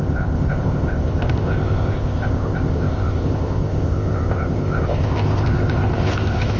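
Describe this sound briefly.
A flock of geese honking, many short calls following one another throughout, over a steady low rumble.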